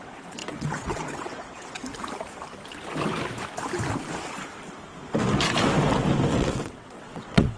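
Kayak paddling with splashes of water, then the plastic hull of a Moken 12.5 sit-on-top kayak scraping up onto a dirt and grass landing bank about five and a half seconds in, followed by a few knocks.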